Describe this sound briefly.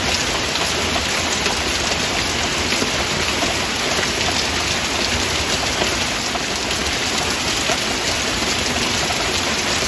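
Steady heavy rain: a dense, even hiss with many separate drop impacts ticking through it.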